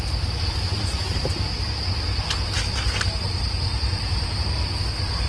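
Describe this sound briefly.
Steady high-pitched drone of forest insects, one unbroken tone throughout, with scattered faint clicks and rustles.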